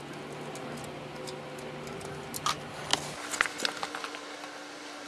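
Sump plug coming free by hand and engine oil starting to run into a drain pan, heard as faint clicks and patter beginning about halfway through, over a low steady hum.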